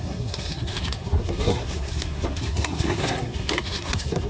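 Paper banknotes rustling and crinkling in quick, irregular crackles as dollar bills are counted out by hand, over a low wind rumble on the microphone.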